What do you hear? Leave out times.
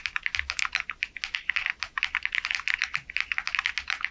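Fast, continuous typing on an SPM AL66A full-aluminium 66-key mechanical keyboard with PBT keycaps: a dense run of crisp keystroke clacks.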